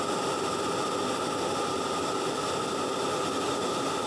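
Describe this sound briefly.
Roidmi EVA robot vacuum docked in its self-cleaning base station, running the wash cycle that cleans its brushes and mop pad.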